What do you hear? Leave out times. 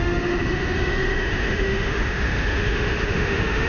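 Yamaha R6 sport bike's 600cc inline-four engine accelerating hard, its note climbing steadily.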